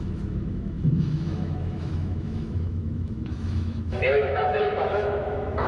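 A steady low machinery hum inside a ship's steel ballast tank. About four seconds in, a voice calls out and holds for nearly two seconds.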